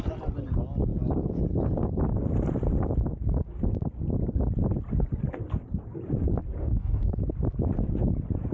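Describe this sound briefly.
Wind buffeting the camera's microphone on an open boat at sea, a continuous low rumble broken by uneven gusty thumps.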